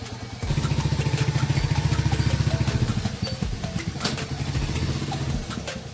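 Royal Enfield Hunter 350's single-cylinder engine running with an even, pulsing beat that starts about half a second in, loudest for the next two seconds, then continues more softly.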